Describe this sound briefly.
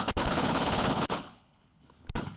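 Gunfire during a shootout.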